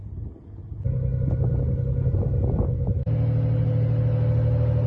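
Fishing boat's engine running with a loud, steady drone that comes in about a second in, after a short stretch of water and wind noise.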